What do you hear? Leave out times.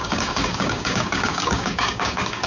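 Wire whisk clicking and scraping irregularly against a stainless steel mixing bowl as pudding mix is whisked by hand; the pudding is thickening.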